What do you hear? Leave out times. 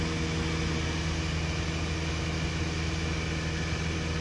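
1961 Piper PA-22-108 Colt's four-cylinder Lycoming engine and propeller running steadily at cruise power in flight, heard from inside the cabin as a loud, even drone.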